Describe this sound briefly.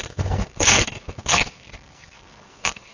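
Footsteps crunching through dry fallen leaves and grass.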